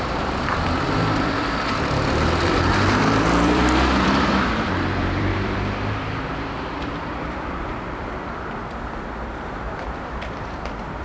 Berlin: Vermessungspunkt Friedelstraße / Maybachufer - Klangvermessung Kreuzkölln ::: 28.01.2011 ::: 17:03
Berlin, Germany, January 2011